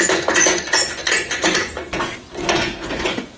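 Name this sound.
engine hoist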